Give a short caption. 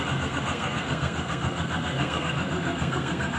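Lonking single-drum road roller's diesel engine running steadily as the machine drives and turns.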